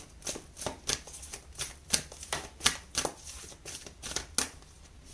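A deck of oracle cards being shuffled by hand: a run of irregular, quick card snaps and slides.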